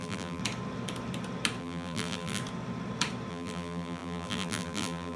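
Keystrokes on a computer terminal keyboard: a dozen or so separate clicks at an uneven pace, over a steady machine hum.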